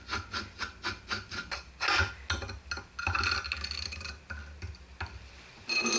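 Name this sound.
metal parts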